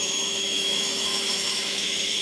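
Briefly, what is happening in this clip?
Panel saw blade spinning at full speed with a steady motor hum and whine.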